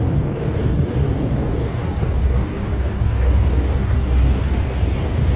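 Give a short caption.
Shallow river riffle flowing steadily over stones, a constant wash of water.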